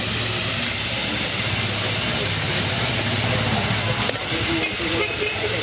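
Steady hiss and sizzle from a large flat iron griddle (tawa) cooking over its burner, with a low steady hum beneath and a single sharp tick about four seconds in.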